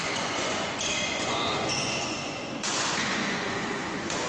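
Badminton rackets striking a shuttlecock, a few sharp hits one to two seconds apart, each echoing in a large sports hall.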